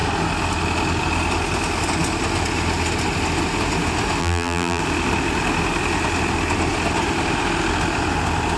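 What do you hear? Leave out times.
Tractor-mounted mini combine harvester on a Farmtrac 6055 tractor, running steadily as it cuts and threshes standing wheat: the tractor's diesel engine and the machine's threshing gear make a constant low hum.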